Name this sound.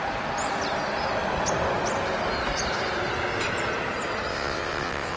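bird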